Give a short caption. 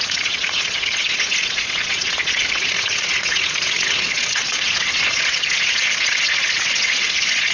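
Small masala-marinated fish shallow-frying in hot oil in a pan, a dense sizzle full of fine crackles that grows steadily louder.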